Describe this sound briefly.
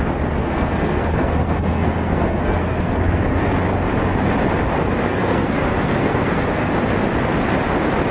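A car being driven on a winding mountain road, picked up by a vehicle-mounted camera.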